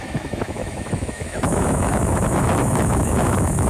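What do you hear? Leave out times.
Wind buffeting the microphone as the rider speeds along on an electric skateboard.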